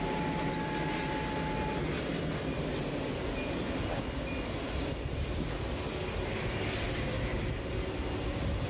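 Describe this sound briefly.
Steady loud rumble of car-wash machinery.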